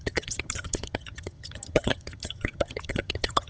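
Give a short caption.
Fast ASMR mouth sounds and hand sounds made right at the microphone: rapid runs of sharp clicks and smacks, broken by a couple of quieter pauses, over a steady low electrical hum.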